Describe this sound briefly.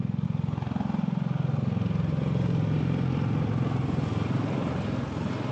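V-22 Osprey tiltrotor flying overhead with its nacelles tilted up: a loud, steady rotor and engine drone whose low pitch slides up and down as it passes and banks.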